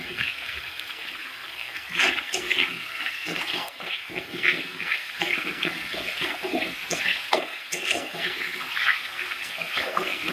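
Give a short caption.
Masala paste with chopped tomato sizzling in hot oil in a metal kadai. A spatula scrapes and knocks against the pan many times as it is stirred. The masala is being fried down until the oil separates.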